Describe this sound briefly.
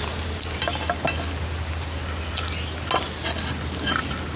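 Scattered light clicks and clinks of a knife against a small metal bowl being handled and set on the stones of a fire.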